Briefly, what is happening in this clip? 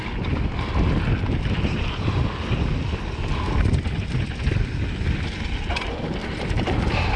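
Mountain bike riding fast down a dirt trail: wind buffeting the microphone over the rolling of knobby tyres on dirt, with scattered knocks and rattles from the bike over bumps.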